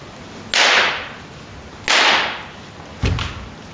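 Two sharp cracks of wooden practice swords (bokken) striking each other, about a second and a half apart, each trailing off in the hall's echo, followed by a softer, duller knock.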